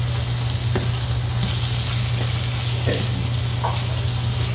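Jack crevalle fillets sizzling steadily in a frying pan, with a few light clicks as a utensil turns them against the pan. A steady low hum runs underneath.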